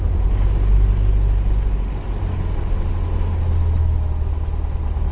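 Cessna 172's piston engine idling steadily just after starting, heard from inside the cockpit as a low, even drone.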